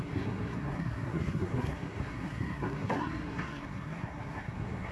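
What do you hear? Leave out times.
Volvo EW145B wheeled excavator's diesel engine running steadily under load while the bucket digs a trench. A few sharp knocks from the bucket and earth.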